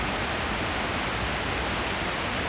Sound of a fountain in a square. The fountain was recorded in Larissa, Greece.
If you want, you can always buy me a coffee. Thanks!